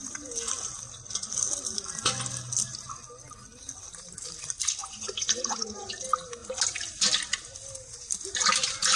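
Wet clicks, drips and patters of hands working small fish out of a wet fishing net on a tarp, irregular throughout, with a louder flurry about eight and a half seconds in.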